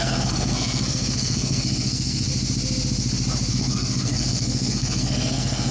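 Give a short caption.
Traxxas Slash electric RC short-course truck driving on a dirt track: its motor whines in several bursts that rise and fall as it accelerates and passes.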